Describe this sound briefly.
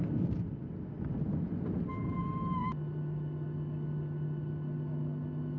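Jet airliner heard from inside the cabin while taxiing: rumbling engine and cabin noise.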